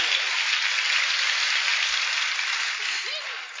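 Studio audience applauding a correct answer, fading away near the end.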